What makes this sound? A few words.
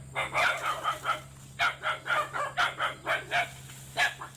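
dog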